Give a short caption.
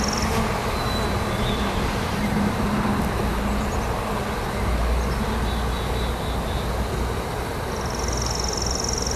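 Honey bees from a freshly installed package colony buzzing around the open hive, a steady low hum.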